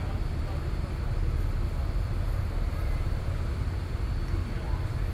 Night in the park, Traffic Sound, Aircraft flying through
Binaural recordings
Zoom H4n+ Soundman OKM II